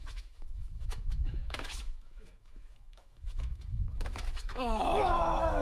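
Thuds and scuffs of a parkour vault and landing on a brick wall and tarmac path over a steady low rumble, then a long, drawn-out groan from the athlete, falling in pitch, near the end as he drops to the ground after a failed attempt.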